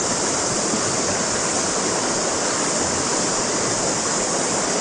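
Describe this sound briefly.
River water rushing steadily, with a constant high-pitched cicada chorus over it.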